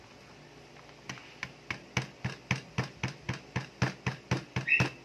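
A hammer tapping repeatedly on the plastic slide of a spring airsoft Glock 18 Q1 pistol, driving a small locking part back into the slide. About seventeen sharp taps, roughly three a second, start about a second in and stop just before the end.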